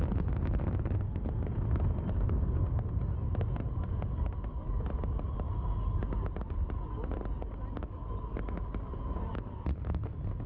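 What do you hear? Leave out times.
Fireworks display: a dense, continuous run of sharp crackles and pops from bursting shells over steady low booms.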